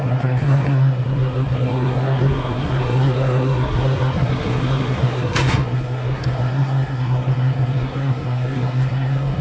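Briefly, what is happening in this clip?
Ride vehicle of an amusement-park car ride rolling slowly along its track, a steady low hum and rumble coming through the car body.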